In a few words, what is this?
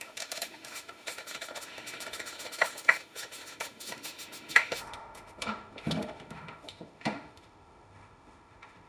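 ratchet wrench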